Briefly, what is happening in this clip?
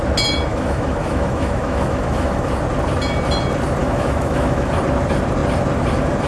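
Small diesel shunting locomotive's engine running steadily while it slowly hauls an electric locomotive over the rails.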